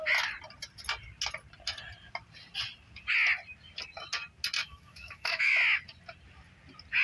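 Crows cawing several times in harsh calls. Between the caws come a few sharp metallic clicks, from a spanner working the stubborn blade nuts on a hand-cranked chaff cutter.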